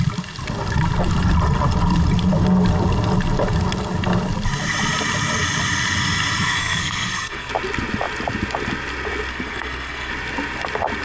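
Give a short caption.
Scuba diver's regulator breathing, heard underwater: low bubbling exhales alternate with hissing inhales, two breaths in all. Scattered sharp clicks run through it.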